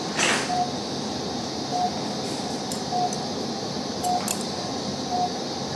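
Patient monitor in an operating room beeping with each heartbeat: short identical mid-pitched beeps a little more than a second apart, over a steady hiss, with a brief rustle and a few faint clicks.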